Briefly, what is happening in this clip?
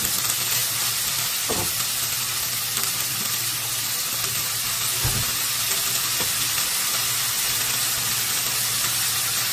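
Chicken and broccoli sizzling in a hot frying pan as a spatula stirs them, with a few sharp knocks of the spatula against the pan.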